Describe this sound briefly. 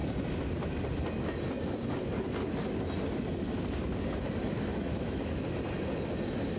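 Freight cars of a CSX freight train rolling past close by: a steady rumble of steel wheels on rail with clicks and clatter from the wheels over the track.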